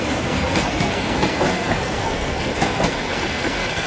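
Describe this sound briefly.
ED2T DC electric multiple unit passing close by, its wheels clattering over the rails.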